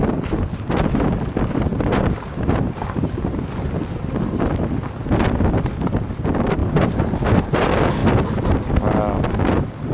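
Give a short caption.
Wind buffeting the camera microphone.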